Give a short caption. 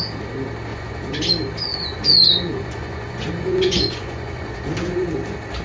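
European goldfinch hen giving short, high call notes in quick clusters, again and again.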